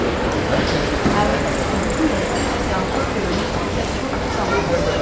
This recording is one of a series of recording, mapping the changing soundscape around St Denis (Recorded with the on-board microphones of a Tascam DR-40).
Saint-Denis, France, 25 May 2019